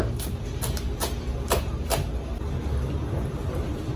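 Chef's knife shredding a roll of cabbage leaves, each stroke ending in a sharp knock of the blade on the cutting board, about two a second, thinning out after the first two seconds.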